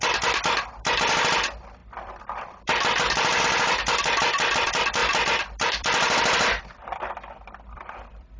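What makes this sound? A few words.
paintball marker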